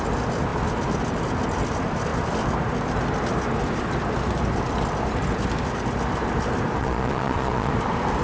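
Steady wind and road noise in a 1952 Ford Crestline Sunliner convertible cruising with the top down, its flathead V8 running smooth and quiet underneath.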